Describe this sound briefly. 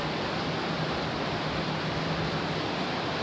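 Steady rush of wind and water past a ferry under way, heard from the open deck, with the low steady drone of the ship's engines underneath.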